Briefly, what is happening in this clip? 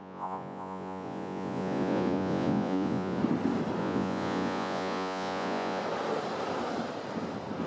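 Electric freight train of intermodal container wagons passing through at speed, its wheels clattering over the rails.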